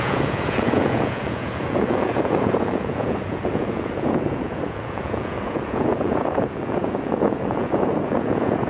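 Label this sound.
jet airliner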